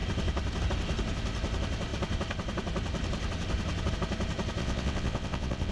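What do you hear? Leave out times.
Helicopter in flight heard from inside the open-doored cabin: the rotor's rapid chopping over a steady turbine whine.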